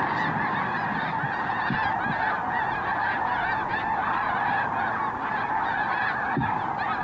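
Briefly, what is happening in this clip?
A huge flock of migrating birds calling together in a dense, unbroken chorus of overlapping calls. A few brief soft clicks stand out now and then.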